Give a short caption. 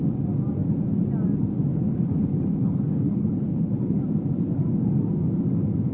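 Steady roar of a Boeing jet airliner's engines and rushing air heard inside the passenger cabin during the descent on final approach, with faint passenger chatter beneath it.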